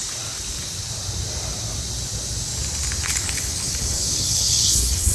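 A steady high hiss of insects that grows louder near the end, with a few faint clicks about three seconds in and a low rumble underneath.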